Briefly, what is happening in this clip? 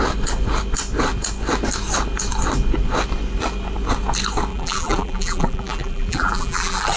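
Crunching and chewing of frozen milk ice close to a lapel microphone: a continuous crackle of small ice cracks.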